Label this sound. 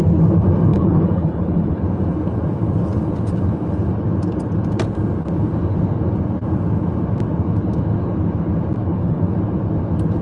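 car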